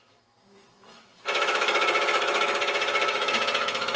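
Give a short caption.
Scroll saw running, its reciprocating blade cutting through a thin copper sheet taped on both faces, making an interior cut.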